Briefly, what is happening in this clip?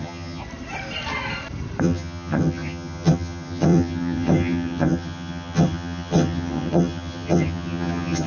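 Chickens clucking.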